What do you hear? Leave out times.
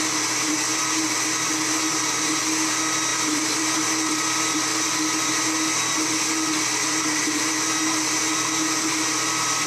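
Countertop blender motor running steadily with a constant hum as it blends homemade mayonnaise of oil and egg.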